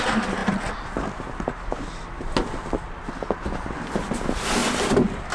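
Footsteps in snow and a plastic bucket knocking and its handle rattling, with many short knocks, then a portable toilet's plastic door being unlatched and swung open about four and a half seconds in.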